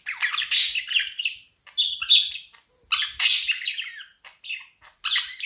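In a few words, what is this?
budgerigar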